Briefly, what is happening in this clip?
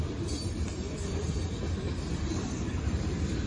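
Freight train cars rolling past close by: a steady low rumble of steel wheels on the rails, growing slightly louder.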